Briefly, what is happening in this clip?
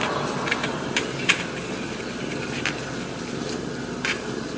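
Ragdoll kittens suckling at their mother.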